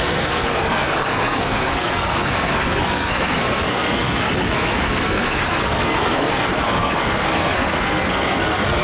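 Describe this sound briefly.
Steady road noise from a car driving across a bridge: an even hiss of tyres and wind, with a thin steady high tone over it.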